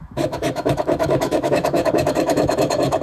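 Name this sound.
lottery ticket scratching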